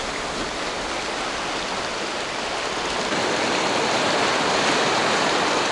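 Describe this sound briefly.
Small waves washing in over a sandy beach.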